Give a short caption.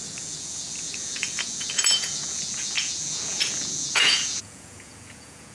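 Metal parts of a disassembled Stihl leaf blower two-stroke engine clinking and knocking as they are handled.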